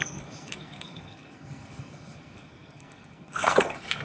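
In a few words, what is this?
fish splashing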